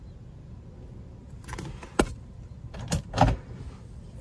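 A few light clicks and knocks, then metal costume jewelry rattling and clinking against itself in a wooden box near the end, as a hand rummages for the next piece.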